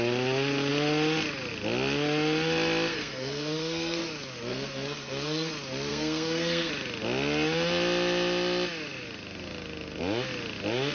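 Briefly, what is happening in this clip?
Echo SRE2420 two-stroke brush cutter engine being revved by hand.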